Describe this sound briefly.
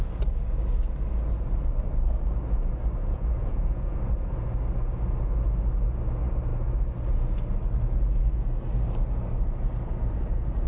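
Steady low rumble of a car driving at speed on an open road, heard from inside the cabin: engine, tyre and wind noise with no change in pitch.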